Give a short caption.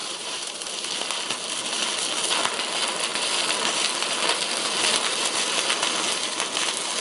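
Stick (SMAW) welding arc from a small 120 V IGBT inverter welder, burning a thin electrode run DC electrode-positive, with a steady dense crackle as the bead is laid.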